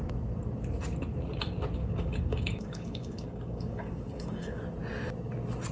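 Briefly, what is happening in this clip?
Close-up eating sounds: soft chewing of tomato-and-egg stir-fry and small clicks and scrapes of a wooden spoon on a ceramic plate.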